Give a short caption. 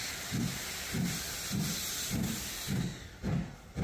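LMS Stanier Mogul 2-6-0 No. 13268 working a train.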